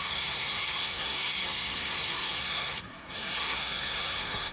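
Cordless brushless drill running at low speed, drilling out the stripped muffler bolt hole on a Husqvarna 365 chainsaw, the first step before tapping new threads. The motor's whine stops briefly about three seconds in, then spins up again and stops just before the end.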